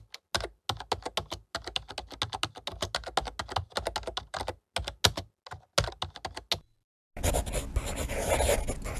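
Laptop keyboard typing: quick, irregular key clicks for about seven seconds. After a short gap, a pencil scratches steadily on paper from about seven seconds in.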